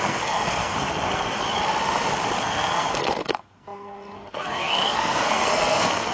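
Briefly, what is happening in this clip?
Electric RC car's motor and drivetrain whining up close from on board, the pitch rising and falling again and again as the car speeds up and slows down, over the rush of its tyres on the ground.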